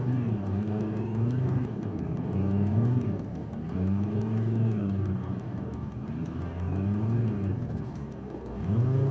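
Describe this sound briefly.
A vehicle's engine heard from inside the cab. It runs steadily.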